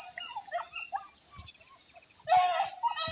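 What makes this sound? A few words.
chicken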